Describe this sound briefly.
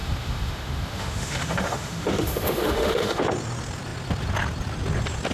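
Irregular knocks and clatters from building work on a wooden deck, over a steady low rumble.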